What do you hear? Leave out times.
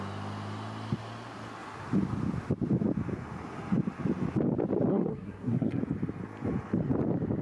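Wind gusting on the microphone in loud, irregular low rumbles.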